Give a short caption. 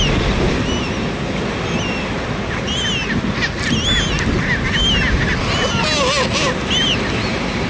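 Chinstrap penguin chicks peeping.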